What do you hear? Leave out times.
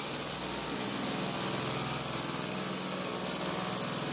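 Backpack motorized duster running steadily, its small engine humming under a loud hiss of air as it blows disinfectant powder through its hose.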